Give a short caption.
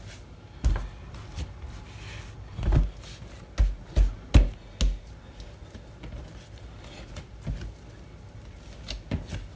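Stiff bolillo bread dough being kneaded by hand on a work surface: irregular dull thumps and knocks as the dough is pressed and pushed against the table.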